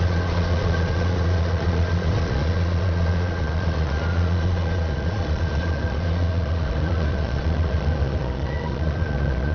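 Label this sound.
freight train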